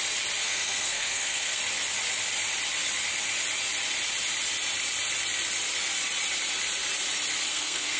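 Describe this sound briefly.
Band sawmill running, its blade sawing through a teak log with a steady mechanical hiss and hum.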